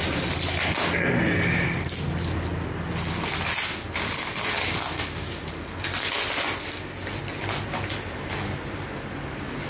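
Clear plastic wrapping crinkling and tearing as it is pulled by hand off a paper-wrapped parcel, in irregular rustles and crackles.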